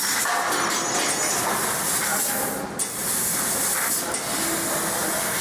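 Fiber laser cutting machine cutting 1.5 mm stainless steel sheet: a steady, loud hiss of assist gas jetting from the cutting-head nozzle as the head travels along the cut, dipping briefly about two and a half seconds in.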